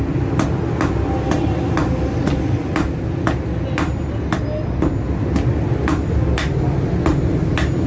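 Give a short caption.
Hand hammer striking red-hot file steel on an anvil.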